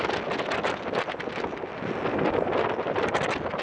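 Wind buffeting the microphone, gusting irregularly over the steady running noise of a Claas Lexion 760TT combine harvester.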